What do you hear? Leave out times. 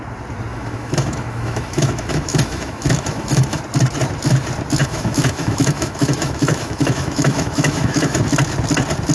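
Hand tools working on a car engine.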